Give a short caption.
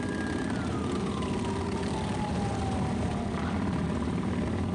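A siren sweeps down in pitch.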